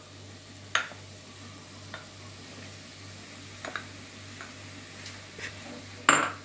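Raw chicken strips dropped into a pan of frying onion-tomato masala, with a low steady sizzle. A spoon clinks against the glass bowl and pan a few times, the loudest knock near the end as the spatula starts stirring.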